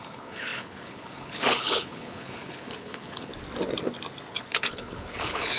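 A person slurping chopstick-lifted black-bean instant noodles and chewing: a short slurp about one and a half seconds in and a longer one near the end, with chewing sounds between.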